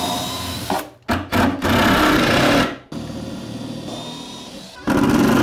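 Cordless drill-driver running into a laminated chipboard cabinet panel. It runs in four stretches of a second or two each, cut off abruptly between them, and the third stretch is quieter than the rest.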